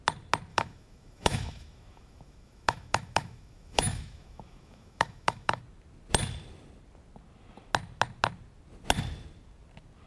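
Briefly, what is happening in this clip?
A 1000 g club hammer striking a steel splitting iron set on a stone sett. The blows are light and steady, metal on metal with a high ring: two or three quick taps.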